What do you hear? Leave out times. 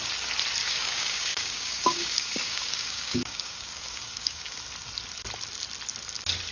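Duck pieces sizzling as they fry in a stainless-steel pan.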